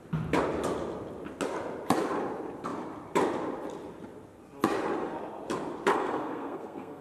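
Tennis rally on an indoor court: racket strikes and ball bounces, a sharp pop every second or so, each ringing out in a long echo through the large tennis hall.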